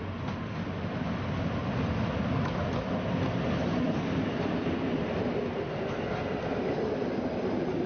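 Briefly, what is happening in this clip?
PKP Intercity passenger train passing close by.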